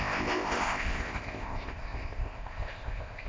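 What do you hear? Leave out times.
Gentle sea waves washing onto a sandy beach.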